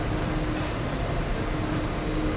dortmund, hbf, gleis 8
betrieb und ansage auf gleis 8, am frühen abend
soundmap nrw: topographic field recordings & social ambiences